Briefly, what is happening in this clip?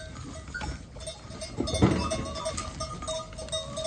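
Herd of goats milling about in a pen, with bells ringing in drawn-out tones and a few sharp knocks.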